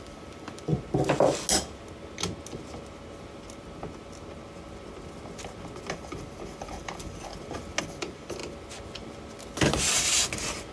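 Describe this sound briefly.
Metal parts of a starter motor and its solenoid being handled and fitted together.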